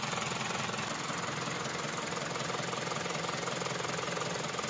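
Isuzu Elf 4HG1 four-cylinder diesel engine idling steadily, running evenly with its misfire gone after the injector work.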